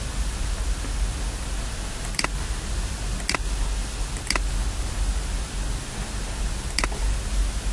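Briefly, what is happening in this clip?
Computer mouse clicking: about a dozen sharp single clicks at irregular intervals, over a faint steady low hum.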